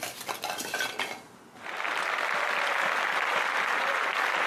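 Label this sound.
plastic letters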